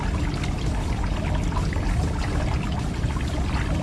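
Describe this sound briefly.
Steady pouring, trickling water with a low rumble underneath and a few faint clicks.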